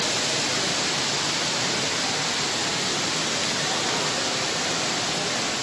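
Loud, steady rushing of running water.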